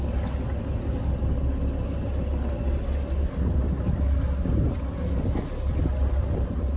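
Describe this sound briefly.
Boat engine running with a steady low rumble and a constant hum, with wind buffeting the microphone and water rushing past the hull.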